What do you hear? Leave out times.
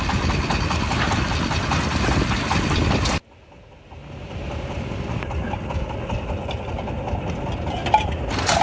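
Fishing boat's engine idling steadily.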